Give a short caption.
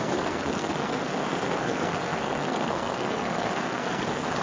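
Long strings of firecrackers going off without a break, a dense, steady crackle.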